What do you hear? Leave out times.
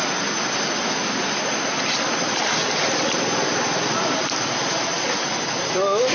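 Steady high-pitched drone of insects, a single unbroken tone, with a few faint ticks.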